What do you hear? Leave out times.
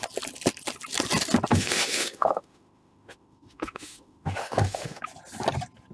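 A sealed trading-card box being torn open by gloved hands: irregular bursts of tearing and crinkling of the wrapper and cardboard, with short pauses between them, as the lid is opened and the stack of cards pulled out.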